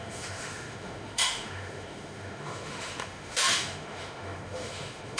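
Three short, sharp clicks about two seconds apart, the last two the loudest, over a faint steady background.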